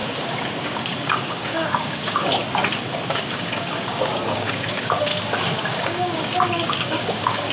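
Rain falling steadily, with scattered drips and splashes of water through the haze. Faint human voices can be heard in the background partway through.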